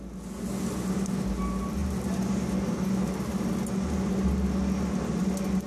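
Steady mechanical hum with a rushing noise underneath, cutting off abruptly near the end.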